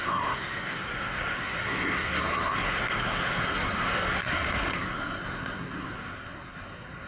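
Riding noise from a Bajaj Dominar 400 motorcycle under way: wind rushing over the microphone over the steady hum of the single-cylinder engine and tyres. A sharp click comes a little past halfway, and the noise eases off for the next couple of seconds.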